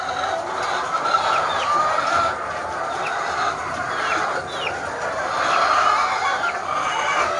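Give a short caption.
A large flock of caged laying hens clucking and calling, many voices overlapping without a break.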